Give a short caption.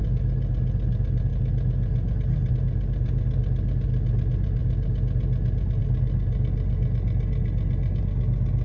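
Jeep Cherokee 4.0-litre straight-six idling steadily after a cold start, heard from the cabin. It has a knock-like tick that the owner believes is a leaking exhaust manifold gasket, along with the exhaust rattling.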